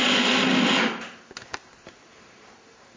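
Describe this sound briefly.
Untuned television static: loud, even white-noise hiss from a TV set's speaker on a channel with no usable signal.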